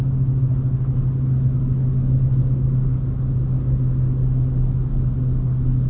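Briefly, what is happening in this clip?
An engine running at a steady speed: a low, even hum that holds its pitch throughout.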